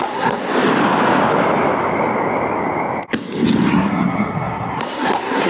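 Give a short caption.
Triple Threat aerial firework shells going off in a steady string.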